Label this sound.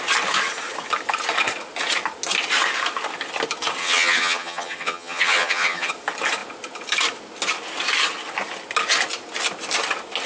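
stirring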